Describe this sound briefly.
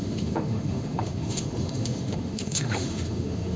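Water dripping and trickling off a monofilament fishing net as it is hauled hand over hand out of the water into a wooden canoe, with a few faint ticks and splashes.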